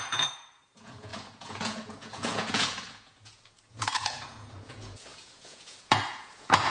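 Glass food-storage dishes and their snap-lock plastic lids being handled and set down on a granite countertop: scattered clinks and knocks with rustling between, the two loudest knocks near the end.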